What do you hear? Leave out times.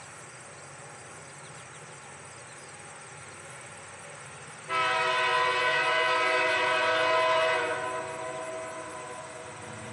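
Diesel locomotive air horn on an approaching Maryland Midland EMD SD40-2 sounding the grade-crossing signal: two long blasts, a short one, and a final long one. After the horn stops, the low rumble of the locomotives' EMD two-stroke diesel engines grows louder as they arrive.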